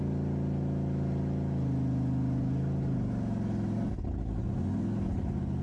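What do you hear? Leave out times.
Ford F-150 pickup engine.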